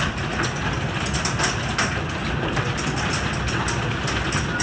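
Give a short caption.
Heavy rain and hail pelting a wooden deck and railing: a steady downpour hiss dotted all through with sharp clicks of hailstones striking.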